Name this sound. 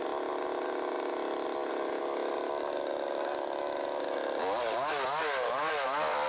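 chainsaw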